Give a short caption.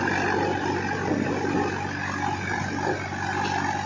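Swaraj 744 FE tractor's three-cylinder diesel engine running steadily under load as the tractor works through a muddy, waterlogged field.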